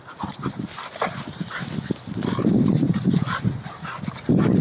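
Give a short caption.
An Alapaha bulldog and a Staffordshire bull terrier play fighting, growling in rough bursts.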